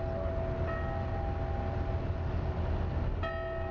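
The W.P. Snyder Jr. steamboat's bell rung slowly, struck about a second in and again near the end, each strike ringing on with a long steady hum. It is a farewell signal to the people on shore, rung in place of the whistle, with a low rumble underneath.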